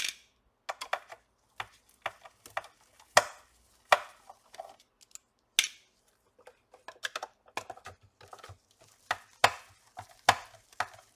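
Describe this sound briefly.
Irregular clicks and taps of a screwdriver backing small Phillips screws out of a soundbar's housing, with the light clatter of screws and tools being handled and set down.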